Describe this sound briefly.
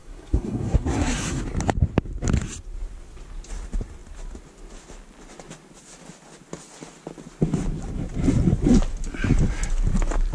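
Irregular footsteps on loose rock and scree, stones crunching and knocking underfoot close to the camera.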